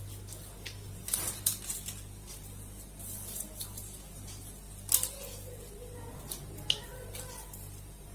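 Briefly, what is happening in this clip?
Paper strips being handled and pasted with a glue stick: light paper rustles and a few sharp clicks.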